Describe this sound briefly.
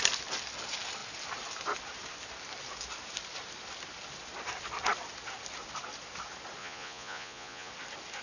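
Several dogs panting as they run around, with many short crackles and rustles in the undergrowth.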